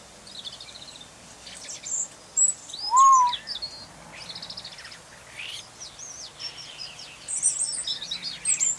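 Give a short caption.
European robin singing: high, thin warbling phrases with pauses between them. Two short, lower notes break in.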